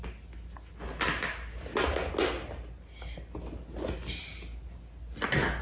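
Small plastic interlocking building pieces clicking and clattering as they are handled and stirred in a wooden bowl, in two short bursts of clatter, about one and a half seconds in and again about five and a half seconds in.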